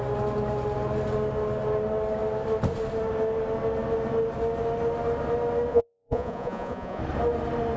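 Worn planetary hub-reduction gears on an MCW Metrobus's rear axle whining loudly under way, several steady tones that drift slightly in pitch over the rumble of the bus. The whine is the sign of worn planet gears in the hubs. The sound cuts out for a moment about five and a half seconds in.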